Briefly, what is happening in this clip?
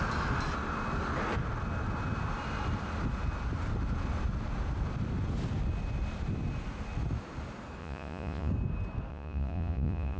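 Wind buffeting the microphone: a steady rumbling roar with no let-up, and a faint thin high whine through much of it.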